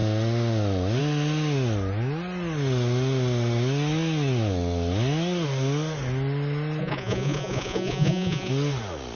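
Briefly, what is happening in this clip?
Stihl two-stroke chainsaw cutting into the trunk of a standing tree.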